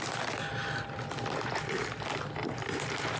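Crinkling, crackling handling noise made of many small irregular clicks, as of packaging or a cup being handled.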